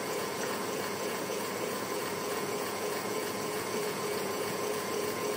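Electric fan running steadily: an even hiss of moving air with a faint steady hum underneath.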